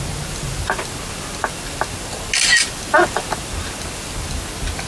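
A metal fork cutting into a soft mochi sweet, giving a few faint clicks against a ceramic plate and one brief scrape a little past halfway; otherwise the room is nearly silent.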